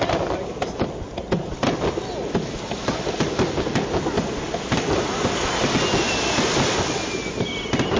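Aerial fireworks display: shells bursting overhead in a rapid, uneven string of sharp bangs and crackles. In the second half a thin high tone glides slowly downward.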